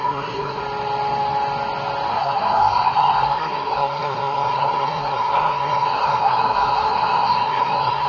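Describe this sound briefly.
Vibratory stress relief exciter motor clamped to a welded steel plate, running and shaking the plate to relieve its welding stresses, with a steady hum of several tones.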